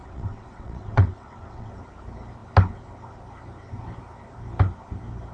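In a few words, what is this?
computer mouse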